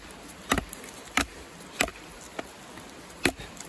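Wooden baton striking the spine of a small ESEE CR 2.5 knife to drive it through a fresh branch on a stump: five sharp knocks, the first four about two-thirds of a second apart, then a longer pause before the last.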